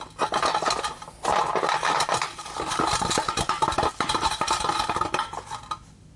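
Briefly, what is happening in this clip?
Melted-down catalytic converter from a Ferrari 456 being shaken.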